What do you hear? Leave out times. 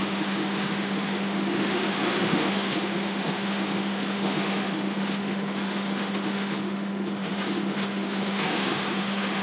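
Malt grain pouring from a plastic bag into a mash bag in a brewing kettle of hot water: a rushing hiss that swells and eases, with crinkling plastic and one sharp click. Under it runs a steady low hum. This is the mash-in.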